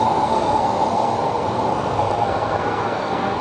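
Mercedes-Benz intercity coach's diesel engine running loudly as the bus pulls away, with a steady whine over the engine noise. The sound thins out abruptly near the end.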